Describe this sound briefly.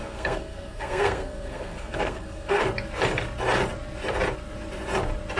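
Handling noise from the bed heater's wires being fed through the 3D printer's frame and the aluminium bed plate being moved: irregular rubbing, scraping and light knocks. A faint steady hum runs underneath.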